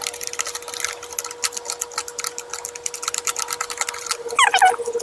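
Small plastic spoon stirring and scraping quickly in a compartment of a Popin' Cookin' kit's plastic tray, mixing the candy powder with water: a fast run of light clicks and taps. A brief high squeak comes about four and a half seconds in.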